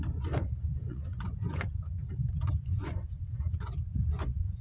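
Sharp clicks and knocks, unevenly spaced at about two a second, as a longline is hauled in by hand over the bow of a small boat, over a steady low rumble.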